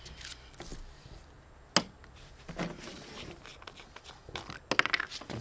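Hard plastic clicks and knocks from handling a pool's drain valve: the cap coming off and a garden-hose adapter being fitted to drain the pool. One sharp click a little over one and a half seconds in, and a quick run of clicks near the end.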